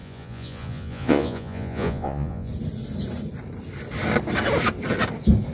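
Hands and a hand tool working on the metal fittings of a split air conditioner's outdoor unit: irregular rubbing and scraping with scattered small clicks, a sharper click about a second in, and a low knock just before the end.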